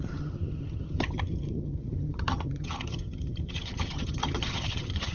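Hard plastic surprise-egg capsule being twisted apart, with a few sharp clicks, then a clear plastic bag of puzzle pieces crinkling as it is handled from about three and a half seconds in.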